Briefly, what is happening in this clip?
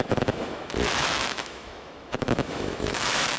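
Aerial fireworks display.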